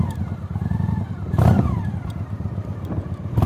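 Cruiser motorcycle engine running with a rapid low throb, revved in two brief surges, about one and a half seconds in and again near the end.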